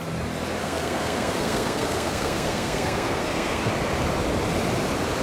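Ocean surf washing onto the beach: a steady rush of noise.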